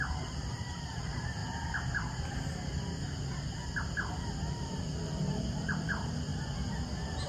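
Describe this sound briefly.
Outdoor night ambience.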